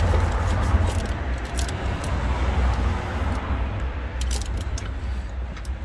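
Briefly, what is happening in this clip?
Scattered light clicks and rustles of a gloved hand groping among wiring and parts at the back of a car's engine bay, over a steady low rumble.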